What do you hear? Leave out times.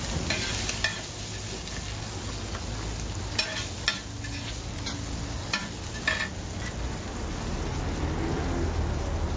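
Egg, bean sprouts and ham sizzling on a flat steel griddle, with a metal spatula scraping the griddle and clicking against the bowl now and then.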